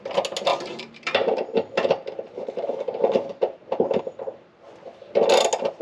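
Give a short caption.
Hand ratchet wrench clicking in quick runs, stopping and starting again, as bolts holding a bracket under a car's transmission are turned.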